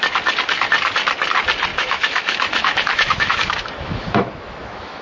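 Ice rattling in a cocktail shaker shaken hard and evenly, about eight strokes a second. The shaking stops about three and a half seconds in, followed by a single knock.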